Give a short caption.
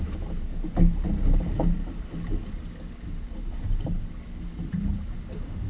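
Water slapping against the hull of a boat at sea: an uneven low rumble that swells and dips, with occasional knocks.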